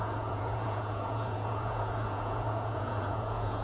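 A cricket chirping steadily, short regular chirps about one and a half a second, over a steady low hum.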